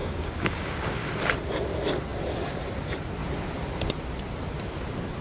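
A knife blade scraping and ticking against the rind of a large green gourd as it is scored: a handful of short, scattered scratches and clicks over a steady high-pitched background drone.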